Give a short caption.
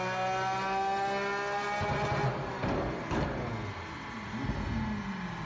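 Lamborghini Aventador V12 with a titanium valved exhaust running on a chassis dyno.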